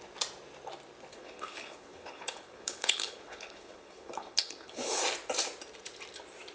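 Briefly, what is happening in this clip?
Close-miked mukbang eating sounds: chewing and biting raw seafood, with sharp, irregular clicks and crackles coming in clusters as prawns are peeled by hand and eaten.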